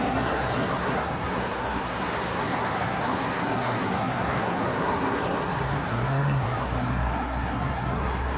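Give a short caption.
Road traffic: a steady stream of cars going by, with several louder passes as vehicles come close.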